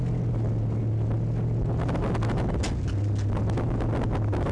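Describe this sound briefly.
Engine of an open-sided off-road tour vehicle running steadily as it drives over a sandy desert track.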